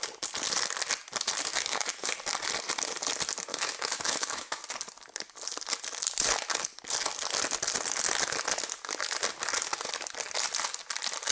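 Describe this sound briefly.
Thin protective plastic film being peeled off the faces of a new 5x5 speed cube, crinkling and crackling continuously.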